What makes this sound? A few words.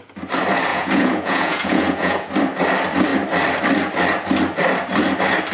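hand saw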